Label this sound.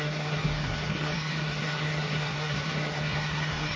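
forage harvester engine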